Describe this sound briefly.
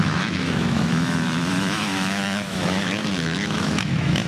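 Motocross bike engines revving hard and changing pitch as they accelerate, shift and back off, with more than one bike running at once.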